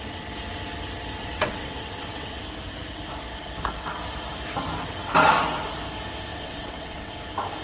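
Thin galvanized sheet steel clacking and rattling against a steel mandrel as it is worked into place by hand: a sharp clack about one and a half seconds in, a few lighter ticks, and the loudest ringing clatter about five and a half seconds in. A steady machine hum runs underneath.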